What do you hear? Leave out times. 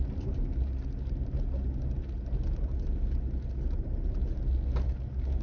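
Car driving over a rough unpaved dirt road, heard from inside the cabin: a steady low engine and tyre rumble with frequent small knocks and rattles from the bumpy surface.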